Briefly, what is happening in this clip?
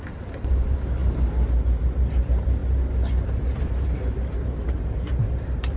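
Rumble of a moving Amtrak passenger train heard from inside the car, wheels running on the rails.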